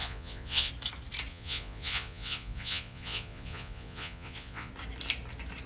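A cat crunching a crisp lettuce leaf as it chews, in short, regular crunches of about three a second.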